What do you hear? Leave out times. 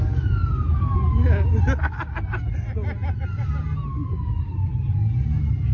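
Emergency-vehicle siren wailing, its pitch climbing slowly and falling back in long cycles, over the steady low rumble of idling car engines.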